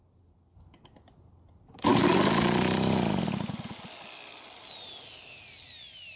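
A drill spins the Redmax EBZ8500 backpack blower's two-stroke engine over through its starter hub, with fuel primed into the spark plug hole, and the engine does not fire. The drill's whine starts suddenly about one and a half seconds in, falls in pitch and fades, and stops about a second before the end.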